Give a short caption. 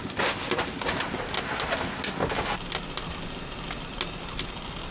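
Scattered clicks, knocks and rustling of bedding and clothing being handled.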